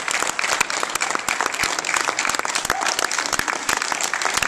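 Spectators applauding: many hands clapping at once in a steady, dense patter.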